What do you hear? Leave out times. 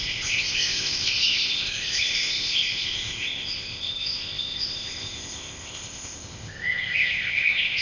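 Songbirds singing together, a dense chorus of chirps and trills.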